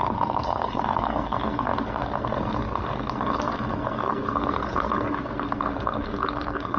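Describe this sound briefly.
A thin stream of water poured into a glass beaker of ground ginseng.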